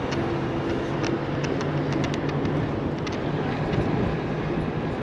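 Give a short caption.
Steady engine and road noise of a moving bus.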